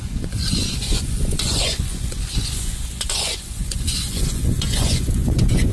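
Thick coconut-masala chicken gravy sizzling in a large iron kadai while a long metal ladle stirs it, with sharp clicks and scrapes of the ladle against the pan several times.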